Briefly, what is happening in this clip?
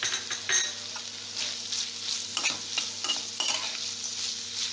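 Capsicum and onion pieces sizzling in oil in a metal kadai while a flat metal spatula stirs them. The spatula scrapes and clinks irregularly against the pan over the steady frying hiss.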